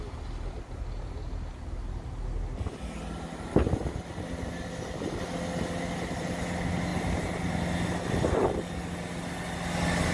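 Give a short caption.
Chiltern Railways class 165 diesel multiple unit approaching and passing close by, its underfloor diesel engines and its wheels on the rails.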